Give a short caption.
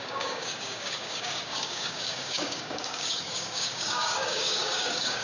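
Knife cutting and scraping through a large raw fish on a wooden chopping block, with a few sharp taps of the blade on the wood.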